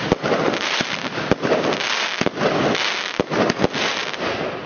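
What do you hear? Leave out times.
Eurostar Heavy Nutcase firework battery firing in quick succession: many sharp bangs of launching and bursting shots over an unbroken noisy rush.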